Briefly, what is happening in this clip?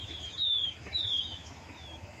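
A flock of sunbirds calling faintly: short, high chirps that fall in pitch, often in twos and threes, repeated on and off throughout.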